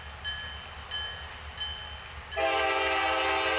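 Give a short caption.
CSX GP40-2 diesel locomotive approaching, its EMD 16-cylinder engine rumbling low, while it sounds its air horn. There are two long blasts.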